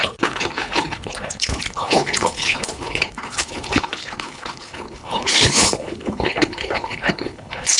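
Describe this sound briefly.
Close-miked eating sounds: wet chewing and smacking of a steamed dumpling and noodles.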